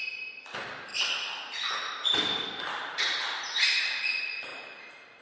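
Table tennis rally: the celluloid ball cracking off the bats and table in quick alternation, roughly two hits a second, each hit followed by a brief ringing tone. The hits stop about four and a half seconds in.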